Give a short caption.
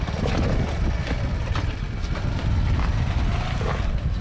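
Wind buffeting the microphone, a steady low rumble with a few sharp clicks.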